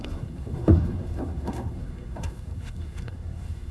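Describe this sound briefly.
Hand nut driver backing screws out of a dryer's sheet-metal bulkhead.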